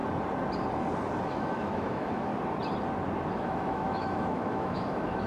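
Steady low engine drone with a faint even whine, from the slowly departing bulk carrier and its assisting tug. Short high bird chirps sound about eight times over it.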